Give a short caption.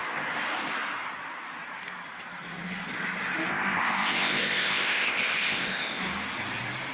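Road traffic.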